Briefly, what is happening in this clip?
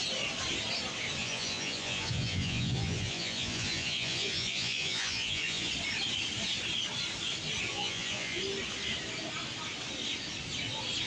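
A large crowd of birds chirping and calling all at once in the trees at dusk, a dense unbroken chatter.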